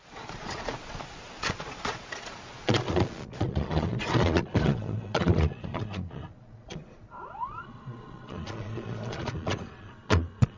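VHS video recorder's tape mechanism loading and starting playback: a run of mechanical clunks and clicks over motor whirring, a short rising whine near the middle, and two sharp clicks near the end.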